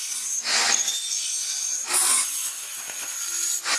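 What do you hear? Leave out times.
Hand file rasping across a thin brass knife-handle piece in short, irregular strokes, about five or six of them.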